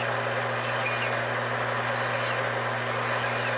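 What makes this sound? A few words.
file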